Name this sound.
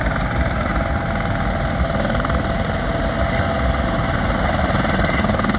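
helicopter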